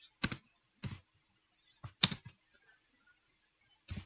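A few separate keystrokes on a computer keyboard, spaced about a second or more apart, as code is typed into an editor.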